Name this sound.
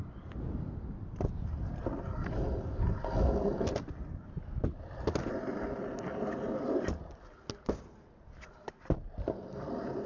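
scooter wheels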